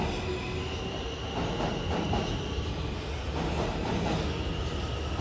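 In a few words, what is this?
subway train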